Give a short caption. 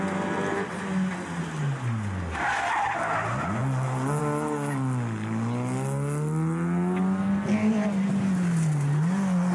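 Rally car engines revving hard through a tarmac corner.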